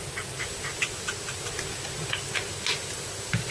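Copic alcohol marker's nib flicked across paper in quick short strokes, each a faint tick about four or five times a second. Near the end come two sharp, much louder clicks as the marker is capped and put down.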